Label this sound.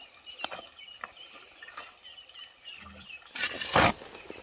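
chopping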